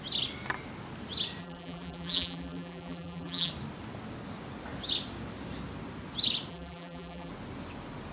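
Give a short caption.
A small bird chirping over and over.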